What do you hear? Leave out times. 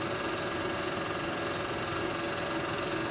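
Film projector running: a steady mechanical whir and clatter.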